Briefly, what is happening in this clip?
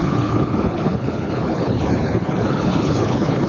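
Wind rushing over the microphone with a low, steady rumble of a vehicle travelling along a road, and a faint high whine that comes and goes.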